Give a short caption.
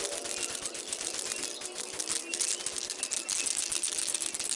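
Aerosol spray can of clear coat: its mixing ball rattles in quick clicks as the can is shaken, broken by a few short hisses of spray.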